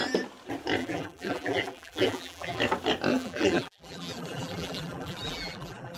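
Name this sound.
animals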